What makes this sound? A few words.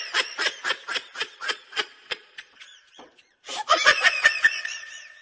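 laughter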